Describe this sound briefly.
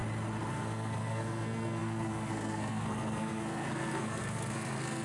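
Kubota G2000 lawn and garden tractor's 20 hp V-twin gas engine running steadily as the tractor is driven.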